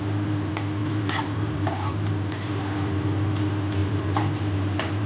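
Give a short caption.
Spatula scraping and tapping against a coated frying pan as fried rice is stir-fried, in irregular scrapes and clicks over a steady low hum.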